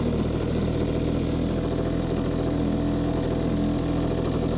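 Sea-Pro T3S two-stroke outboard motor running steadily, just after being started.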